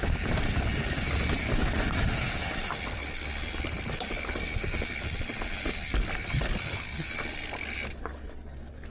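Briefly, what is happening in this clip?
Mountain bike setting off and rolling down a rocky dirt trail: the freehub clicking as it coasts, with tyres crunching over loose stones and the bike rattling over the rocks.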